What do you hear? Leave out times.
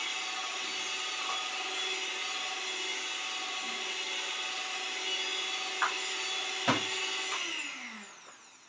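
Handheld electric mixer running steadily in a stainless steel bowl of cake batter.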